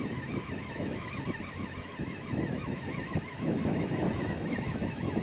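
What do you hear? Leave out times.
Fishing reel being wound in steadily.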